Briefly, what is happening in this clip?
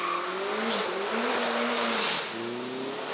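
Turbocharged Volvo 745's engine revving up and down several times as the car does a burnout, tyres smoking.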